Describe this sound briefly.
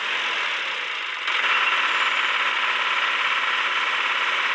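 A motor running steadily.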